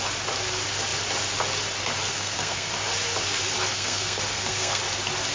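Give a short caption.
Chopped onion sizzling in lamb tail fat and a little corn oil in a nonstick pan, stirred with a wooden spoon that scrapes and taps the pan many times.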